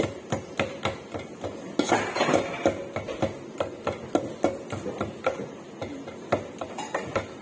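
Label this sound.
muddler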